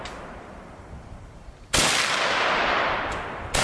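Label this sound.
rifle and explosion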